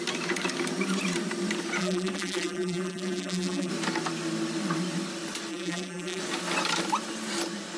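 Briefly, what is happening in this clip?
Plastic cabinet parts of a top-loading washing machine being handled and unclipped: scattered clicks and knocks over a steady low hum.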